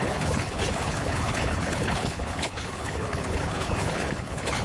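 1891 Van Duzen walking-beam single-cylinder gas engine running, with sharp knocks at uneven intervals, roughly one or two a second, over a steady low rumble.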